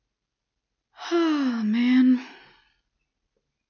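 A woman's voiced sigh, about a second long, starting about a second in, dipping in pitch and trailing off.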